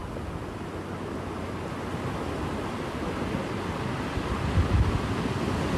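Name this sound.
ocean waves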